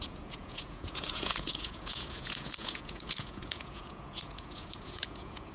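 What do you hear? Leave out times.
Small plastic wrapping being crinkled and torn by hand, among many light clicks and taps of handling.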